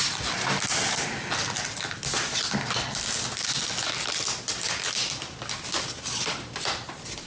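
Foil trading-card booster pack wrappers crinkling and tearing, with cards being handled: quiet, irregular crackles and small clicks.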